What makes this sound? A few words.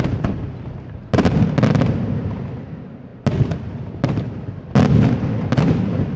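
fireworks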